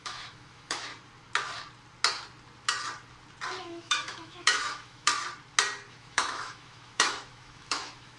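Pili nuts being stirred in a pot of sugar and water, the utensil scraping through them in short repeated strokes, about three every two seconds, as the syrup cooks down.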